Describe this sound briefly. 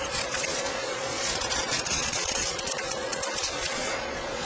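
Craft knife blade scoring through wood veneer and masking tape: a dry scratching with many small ticks as the blade is drawn along the edge of the inlay piece.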